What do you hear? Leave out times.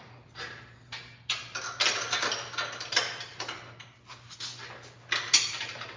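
Hand tools and metal minibike parts clicking and rattling during hand assembly: irregular clicks and short rattling spells.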